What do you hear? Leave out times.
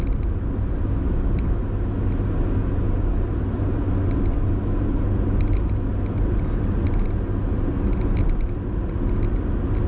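A car driving, with the steady rumble of engine and road noise throughout. Clusters of light clicks come through now and then.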